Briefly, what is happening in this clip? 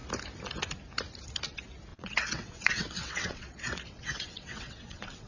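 Kitten smacking its lips and licking off milk: a run of quick, irregular wet clicks.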